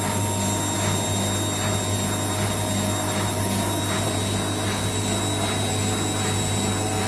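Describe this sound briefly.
Empty Beko BKY 2317 B front-loading washing machine on a short spin, its drain pump humming steadily under the drum motor's whine and a regular pulsing.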